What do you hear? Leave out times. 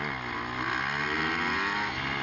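Dirt bike engine under hard throttle on sand.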